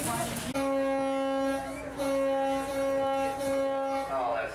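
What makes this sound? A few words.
boat horn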